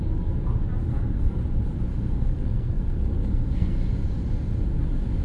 Taoyuan Airport MRT, Zhongli Dist. - In the MRT compartment
Station message broadcast, In the MRT compartment, Taoyuan Airport MRT, from Airport Hotel Station to Airport Terminal 2 Station